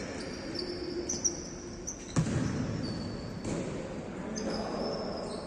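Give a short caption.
Basketball game in a large gym: a basketball bouncing on the court a few times, with sneakers squeaking on the floor.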